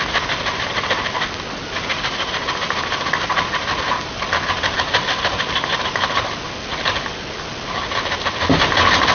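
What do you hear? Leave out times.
Red onion being grated on the fine side of a metal box grater into a bowl: a steady rasping scrape of rapid strokes.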